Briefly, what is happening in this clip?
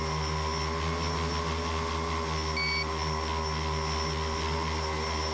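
Electric motors and propellers of a tricopter, running with a steady hum.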